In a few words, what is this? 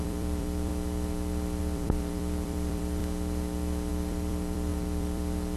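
hum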